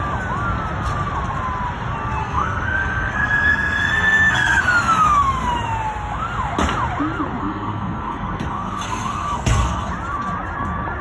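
Emergency vehicle siren on a wail, falling, rising and falling again, then switching to a fast yelp about halfway through, over steady road traffic noise. Two sharp bangs stand out, one about two-thirds of the way in and a louder one near the end.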